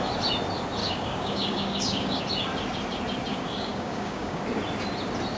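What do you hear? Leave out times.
Small birds chirping and trilling in the background, many short high calls scattered throughout, over a steady low hum of ambient noise.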